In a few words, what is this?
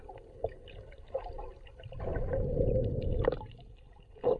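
water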